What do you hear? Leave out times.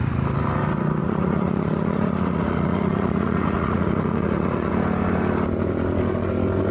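Motorcycle engine running at a steady speed on the move, with a steady rush of noise over it.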